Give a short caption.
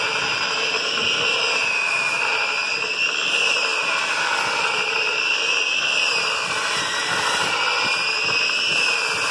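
Corded electric buffer running with its pad pressed against a wooden boat hull, buffing grime off the planks.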